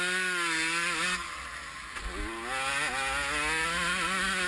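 1993 Honda CR125's single-cylinder two-stroke engine revving hard under throttle, heard from on board the bike. About a second and a half in the revs drop briefly as the throttle is rolled off, then climb again and stay high.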